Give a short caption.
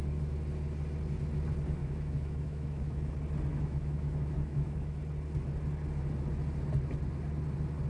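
Mitsubishi Lancer Evolution's turbocharged four-cylinder engine droning steadily with tyre and road noise as the car drives along at an even pace.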